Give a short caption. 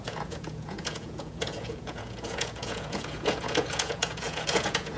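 Screws, washers and a metal monitor-mount bracket clicking and tapping against the back of a monitor as they are fitted by hand.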